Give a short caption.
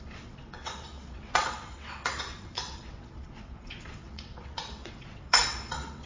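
A metal fork clinking and scraping against ceramic plates as food is picked up. There are a handful of sharp clinks.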